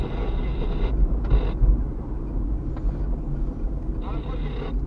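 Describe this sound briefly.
Car driving on a city street, heard from inside the cabin.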